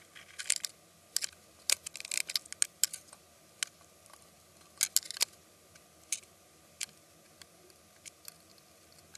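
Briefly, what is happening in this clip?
Airsoft AK47 parts being handled and fitted together on a wooden workbench: irregular sharp clicks, knocks and light clatter of metal and plastic pieces, coming in clusters, over a faint steady hum.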